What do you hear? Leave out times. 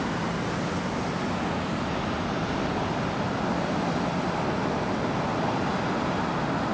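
Steady low rush and rumble of ocean ambience, even throughout.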